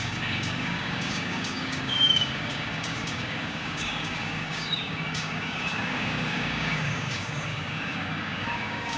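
Steady low background rumble with hiss over it, with a few faint short chirps and a brief louder bump about two seconds in.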